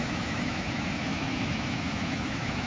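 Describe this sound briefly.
Waterfall pouring into its plunge pool: a steady, loud rush of falling water.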